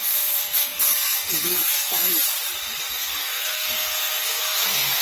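Steady high hiss, with a few faint, brief vocal sounds about two seconds in and again near the end.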